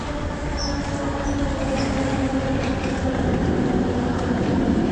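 Electric train running on the rails, a steady rumble with a faint motor whine, growing gradually louder.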